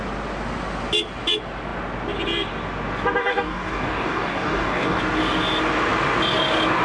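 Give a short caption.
A slow convoy of tractors, utes and trucks driving past with engines running steadily.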